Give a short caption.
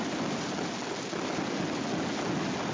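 Mascletà firecrackers (masclets) exploding in a dense, continuous barrage.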